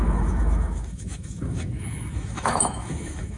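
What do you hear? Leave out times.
Cloth rag rubbing over a metal deck fitting as it is wiped clean with acetone before bedding.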